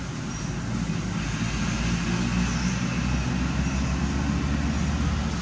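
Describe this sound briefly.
Steady low rumble with an even hiss over it, outdoor background noise with no distinct events.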